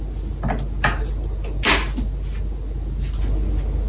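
A few light clicks and knocks of kitchen utensils and seasoning containers handled over a small frying pan; the sharpest and loudest comes a little under two seconds in. A low steady hum lies underneath.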